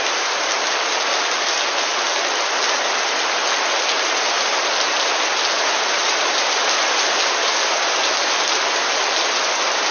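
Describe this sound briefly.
Heavy rain pouring steadily: an even, unbroken hiss.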